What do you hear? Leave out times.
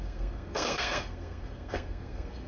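Dishes and a plastic food container knocking and clattering at a kitchen sink: a handful of separate knocks.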